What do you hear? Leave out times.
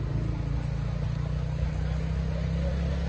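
Steady low rumble of a moving vehicle, heard while travelling along a street.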